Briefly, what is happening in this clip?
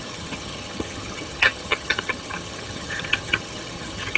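Tin snips cutting a thin sheet of 8-thou shim stock: a scattering of short, sharp snips and clicks at irregular intervals.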